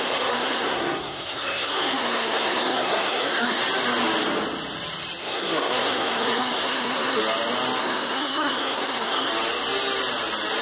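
Compressed-air paint spray gun hissing steadily over a wavering machine hum, with stronger bursts of spray about half a second in and again around three and a half to four and a half seconds in.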